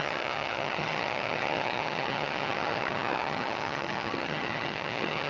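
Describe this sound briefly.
Motorcycle riding on the road: a steady rush of wind and road noise on the helmet microphone over the engine's drone.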